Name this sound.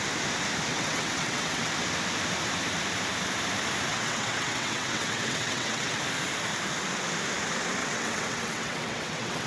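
dam overflow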